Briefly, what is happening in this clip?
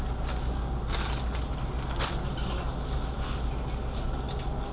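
Steady low hum and rumble of a grocery store's refrigerated produce aisle, with a few sharp clicks and rustles.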